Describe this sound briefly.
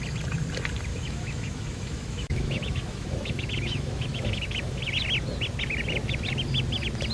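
A flock of ducklings peeping.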